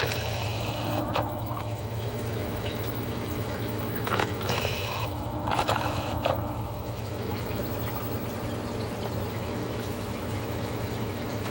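Aquarium water trickling and dripping steadily over a low hum. A few louder drips stand out: at the start, around four and a half to six and a half seconds in, and near the end.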